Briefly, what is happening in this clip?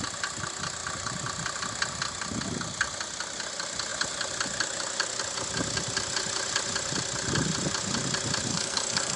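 Mercedes-Benz OM603.971 3.5-litre turbodiesel straight-six idling in a W140 S350 Turbodiesel, with a steady, rhythmic diesel clatter.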